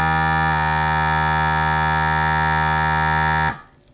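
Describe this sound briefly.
Countertop vacuum sealer's pump running a vacuum-and-seal cycle, drawing the air out of a bag around a salmon fillet.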